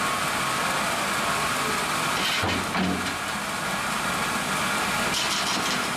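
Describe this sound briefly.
Mebor HTZ 1300 Plus horizontal band sawmill running steadily with a hiss and a faint whine, with a few knocks from the log deck and conveyors.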